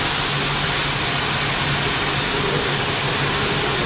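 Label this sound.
plasma cutter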